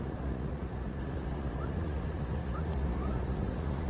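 Steady road and wind noise inside a moving car's cabin, a constant low rumble and rush from the tyres and air.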